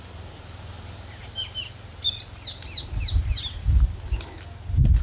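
Small birds calling in open country: a quick run of high, falling chirps about two seconds in, with fainter chirps around it. Low rumbling buffets hit the microphone between about three and five seconds in, the loudest about five seconds in.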